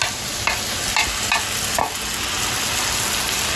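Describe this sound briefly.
Egg noodles and vegetables sizzling in a steel wok as they are stirred with a wooden spatula, a steady frying hiss.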